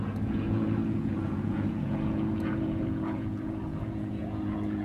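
A steady engine drone: a motor running evenly at one speed, with no change in pitch.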